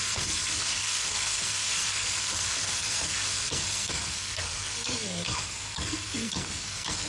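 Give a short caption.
Pork belly, egg and chilli sizzling in oil in a wok while a metal spatula scrapes and clinks against the pan, tossing the stir-fry to mix in the seasoning.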